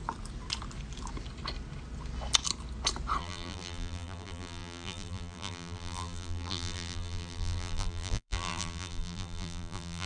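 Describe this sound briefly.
Close-up eating sounds: a person biting into and chewing a soft dark pastry with a crumbly filling, with many small wet clicks and light crunches of the mouth over a steady low hum.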